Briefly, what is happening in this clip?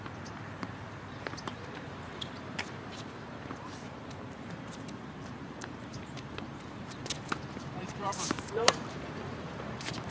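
Tennis balls being struck and bounced on hard courts: scattered sharp pops.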